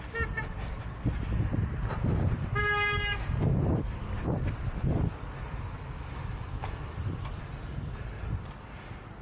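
A vehicle horn gives one short toot, about half a second long, about two and a half seconds in, over the steady rumble of passing road traffic.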